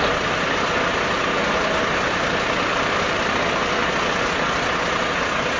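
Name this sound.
siren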